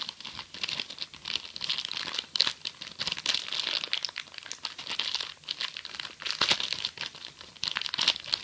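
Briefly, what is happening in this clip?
Clear plastic wrapper around a USB cable being crinkled and torn open by hand, an irregular crackling that goes on throughout, with a couple of sharper snaps.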